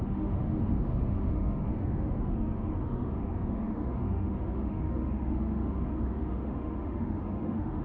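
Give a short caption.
Dark ambient drone.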